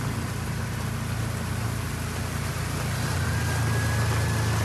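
A vehicle's engine running with a steady low hum as it drives slowly along a gravel driveway, over a steady hiss. A faint high whine joins about three seconds in.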